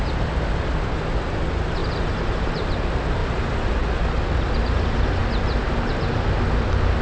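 Steady low rushing of a river's fast, choppy current over rocks.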